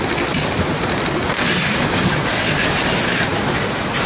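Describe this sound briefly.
Lego Technic plastic parts handled on a Lego remote control: a string of sharp plastic clicks and short rattles as pieces are pulled off and pressed on.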